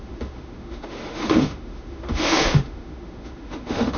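Cardboard box being turned and slid across a wooden tabletop: two short scrapes, the second about halfway through being the louder, and a few light clicks near the end as a utility knife is brought to the taped seam.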